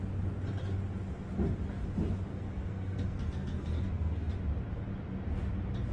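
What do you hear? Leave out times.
Diesel railcar running at low speed, heard from inside the cabin as a steady low engine drone while the train rolls into a station.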